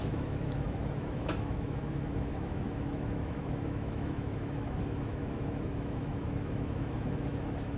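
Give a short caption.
Road traffic.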